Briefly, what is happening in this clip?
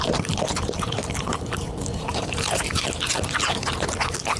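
A corgi chewing and crunching through food: dense, irregular crisp bites and crunches that go on the whole time.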